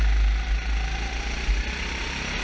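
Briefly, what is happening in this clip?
Motor vehicle engines running, their pitch rising and falling as they rev, over a heavy low rumble. A few short sharp noises stand out along the way.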